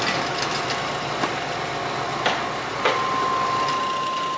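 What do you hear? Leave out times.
Van engine running steadily at idle, with a few sharp clicks.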